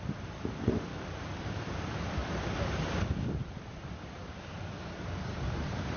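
Wind buffeting the camera microphone: a steady rushing noise with a rumbling low end, and a few short low thumps about a second in.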